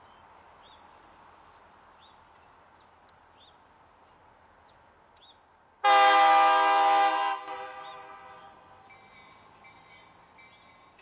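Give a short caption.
Diesel locomotive's multi-chime air horn sounding the grade-crossing warning as it approaches a road crossing: four loud blasts, two long, a shorter third, and a long fourth held on. Each blast is a chord of several steady tones.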